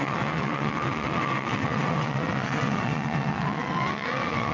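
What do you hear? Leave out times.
Several drift cars driven in a pack, their engines revving up and down at once, with tyre squeal as they slide.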